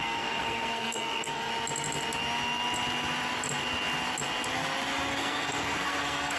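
Electric hand mixer running steadily with a motor whine, its beaters whipping liquid cream in a glass bowl. A few light clicks come from the beaters knocking the bowl.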